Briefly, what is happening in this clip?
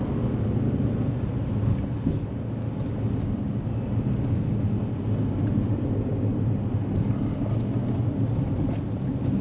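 Inside a moving car's cabin: the steady low drone of engine and tyre noise while driving at town speed.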